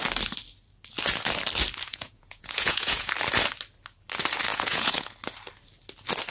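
Small plastic zip bags of round diamond-painting drills crinkling as they are handled and flipped through, in about five short bursts with brief pauses between.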